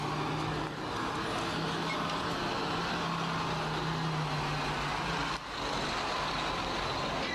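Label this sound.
bus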